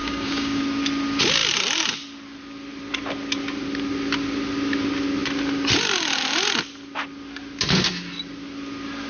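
Two loud bursts of compressed air from a blow gun, about one and a half seconds in and again about five and a half seconds in, over a steady machine hum. Light clicks of metal parts are scattered through it.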